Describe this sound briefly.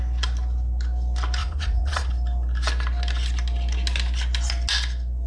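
Metal clicks and light clacks from an AR-15 upper receiver being taken apart by hand, as the charging handle and bolt carrier group are slid back and out.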